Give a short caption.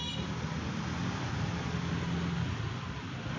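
Motor scooters and cars running and passing close by in a steady stream over a railway level crossing.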